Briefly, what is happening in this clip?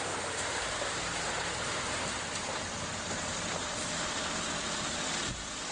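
Engines of old Land Rovers and other four-wheel-drive vehicles running as they drive slowly past on a gravel track: a steady low engine drone under a dense, noisy rush.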